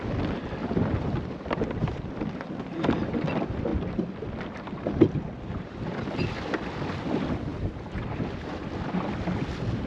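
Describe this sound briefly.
Water rushing and splashing along the hull of a small clinker-built sailing dinghy under way, with wind buffeting the microphone.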